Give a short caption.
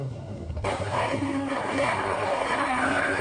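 Nissan Silvia S13 drift car engine running with a loud, low rumble.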